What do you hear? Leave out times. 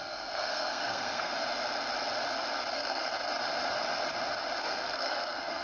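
Steady static hiss from the AudioCrazy AC-Q1AR portable receiver's speaker, tuned to no station on the shortwave band.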